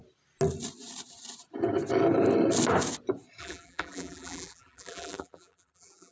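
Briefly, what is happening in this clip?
Rubbing and scraping handling noise right at a phone's microphone as it is moved about among objects and brushed by a hand.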